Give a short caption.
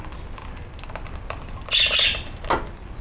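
Thick red bean and oat soup poured from a pot into a ceramic bowl: a run of small splashes and plops.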